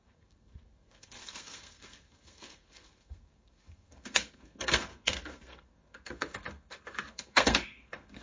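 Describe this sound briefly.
Kitchen handling noises.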